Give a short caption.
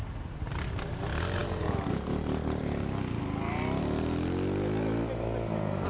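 Honda CG 160 single-cylinder motorcycle engine accelerating hard.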